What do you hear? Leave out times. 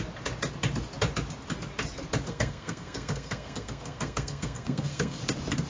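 Typing on a laptop keyboard: a fast, irregular run of key clicks.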